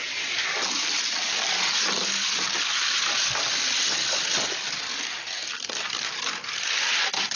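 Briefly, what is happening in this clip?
Two 1:64 Hot Wheels die-cast cars, a Bone Shaker and a T-Bird Stocker, rolling fast down a gravity race track.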